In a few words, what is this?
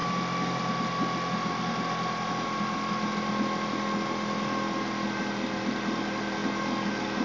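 outboard motor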